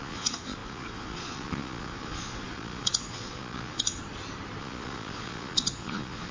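Computer mouse clicking, five short sharp ticks spread over several seconds, the last three each a quick double tick, over a steady low room hum.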